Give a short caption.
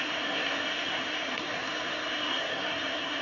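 A steady hum and hiss, with a few sparse clicks and ticks of small screws, washers and plastic frame parts being handled on a workbench.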